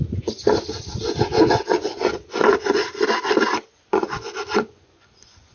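Hand file scraping back and forth on the wooden edge of a birdhouse entrance hole, smoothing its sharp rim. The strokes come roughly one to two a second and stop about four and a half seconds in.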